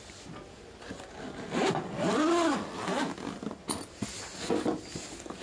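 The zipper of a hard-shell carrying case being pulled open, a drawn-out rasp with a whine that rises and falls as the slider runs around the case. A few sharp knocks follow as the case is handled and set down.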